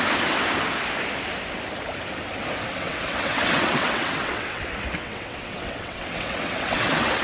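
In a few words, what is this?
waves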